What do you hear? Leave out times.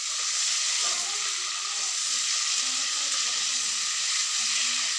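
Onions and boiled eggs sizzling in oil in a kadai while a metal slotted spatula stirs them, scraping and knocking against the pan. The sizzle is steady.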